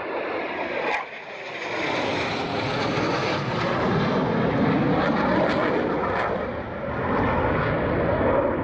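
Jet engine roar from two Blue Angels F/A-18 Hornets flying past together. The roar builds to a loud, steady peak, dips briefly and sweeps down about a second in, then cuts off suddenly near the end.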